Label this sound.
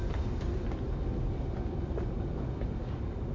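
footsteps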